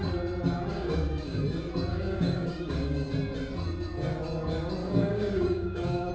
福神廟, Xihu Township - Dharma meeting
Dharma meeting, traffic sound, Binaural recordings, Sony PCM D100+ Soundman OKM II
19 September 2017, 15:21